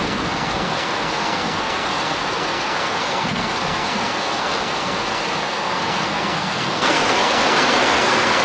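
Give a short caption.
Heavy rain falling steadily, with rainwater pouring off a roof in a stream into a metal barrel.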